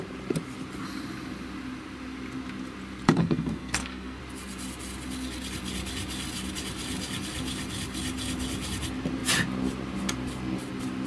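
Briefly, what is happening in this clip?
A small hand tool scratching and rubbing on a printed circuit board, in short strokes and longer runs of scraping, with scattered light clicks and knocks from handling the board, over a low steady hum.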